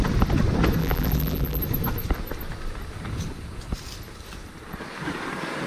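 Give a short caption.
Wind noise on the action camera's microphone and an electric mountain bike rolling over a dirt trail, with scattered knocks and rattles over bumps.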